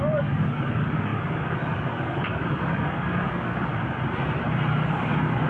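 Hot oil sizzling and crackling steadily as battered vegetable fritters deep-fry in a large wok, with a low steady rumble underneath and one sharp click midway.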